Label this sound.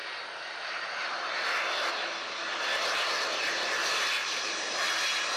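jet airliner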